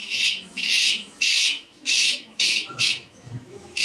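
Filarmonica 14 straight razor shaving a lathered beard: six short scraping strokes, about two a second, the blade 'singing' as it cuts the whiskers.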